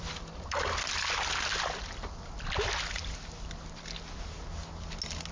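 Water sloshing against a bass boat's hull in two rushes, about a second in and near three seconds, over the steady low hum of the bow-mounted trolling motor. A few light clicks come near the end.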